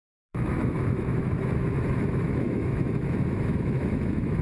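Onboard sound of a 49cc scooter riding at a steady speed: small engine running under heavy wind rush on the microphone, cutting in suddenly about half a second in.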